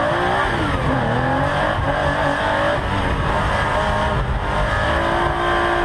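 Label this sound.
car engine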